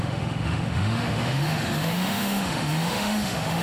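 Nissan Patrol GR's engine revving as it pulls the four-wheel drive through deep mud. The revs climb about a second in, then rise and fall repeatedly.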